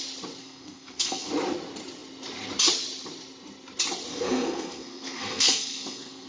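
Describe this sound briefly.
Ladder-type brick force wire mesh welding machine running in its cycle.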